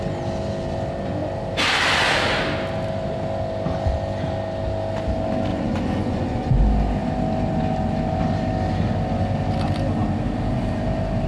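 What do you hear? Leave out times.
Class 03 steam locomotive 03 2155 idling as it is turned on a turntable.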